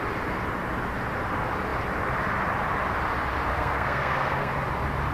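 Jet airliner engines heard at a distance: a steady rushing noise with a low hum, swelling slightly midway.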